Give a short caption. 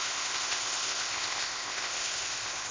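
Food frying in a pan on a Trangia camping stove: a steady sizzle with scattered crackles and spits, slowly easing off in level.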